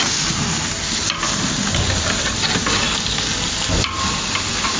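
Ribeye steaks sizzling on the hot grate of a kamado grill, a steady hiss, with two sharp clicks of metal tongs on the grill as the steaks are turned.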